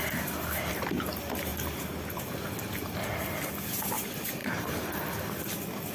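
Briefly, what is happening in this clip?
Close-up eating sounds: a woman chewing food, with a few short sharp clicks and taps as her fingers pick food from a plate.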